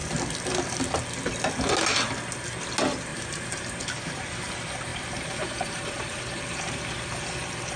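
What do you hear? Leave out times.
Kitchen tap running into a stainless steel sink while dishes are washed by hand.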